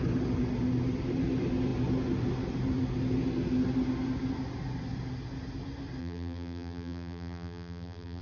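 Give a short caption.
Double-deck Sydney Trains electric suburban train departing a platform.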